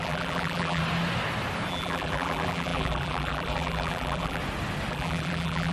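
Steady city traffic noise: an even rumble with a low hum that swells about half a second in and again near the end.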